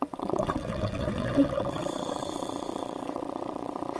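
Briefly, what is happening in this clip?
Scuba diver's breath bubbling out through the regulator exhaust as a rumbling, rapidly pulsing buzz.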